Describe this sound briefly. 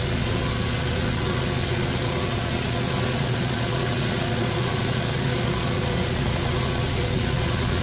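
Belt sander running while a brass trumpet piston is held against the belt to grind off its excess legs.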